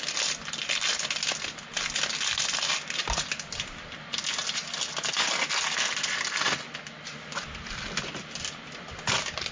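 Crinkling and tearing of plastic packaging as a pack of trading-card sleeves is opened by hand, in irregular bursts, with one soft knock about a third of the way in.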